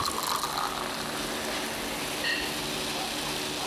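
A steady mechanical hum over a broad, even background noise, with a short high ping about two and a half seconds in.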